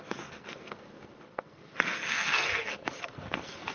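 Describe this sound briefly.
A handmade full-tang bushcraft knife slicing through a sheet of paper in a sharpness test.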